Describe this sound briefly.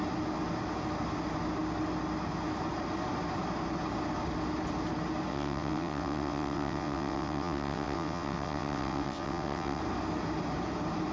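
Steady cabin noise inside a Boeing 747-400 parked at the gate: air conditioning and the drone of an engine still idling while the aircraft waits for ground power, with a steady mid-pitched hum.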